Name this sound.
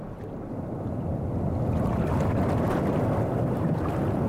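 water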